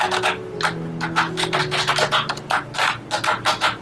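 Fingers typing on a TheCoopIdea wireless keyboard with round, typewriter-style plastic keycaps: a quick, uneven run of key clicks, several a second.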